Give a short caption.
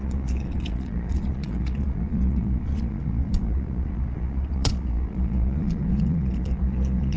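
Light metallic clinking and small clicks of a Casio A168W-1's stainless steel bracelet and case being handled.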